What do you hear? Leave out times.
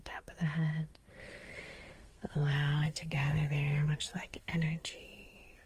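A woman's soft, whispery speech in short phrases, with sharp clicks between them.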